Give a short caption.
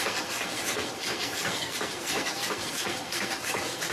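Feet landing on a foam floor mat while jogging in place with high knees.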